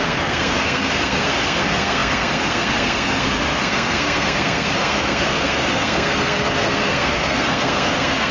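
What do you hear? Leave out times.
Steady background hiss of room noise, like a fan or air conditioning.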